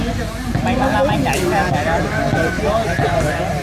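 A volleyball struck several times during a rally: a handful of short, sharp slaps spread over a few seconds, under steady chatter from a crowd of spectators.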